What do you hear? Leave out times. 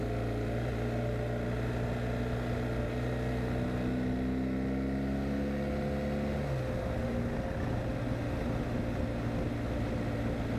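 Motorcycle engine under way, its pitch rising and falling with the throttle.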